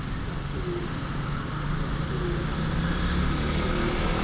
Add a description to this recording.
The streets of the morning, traffic sounds, bird, Binaural recordings